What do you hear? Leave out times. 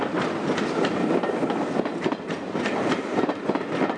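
GWR Modified Hall 4-6-0 No. 6990's two-cylinder exhaust beating hard and evenly as it accelerates a passenger train, the beats coming quicker.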